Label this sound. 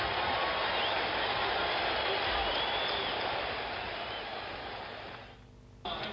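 ring bell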